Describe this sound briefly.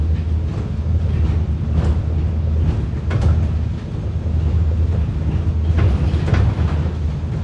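Hybrid bus under way, heard from inside.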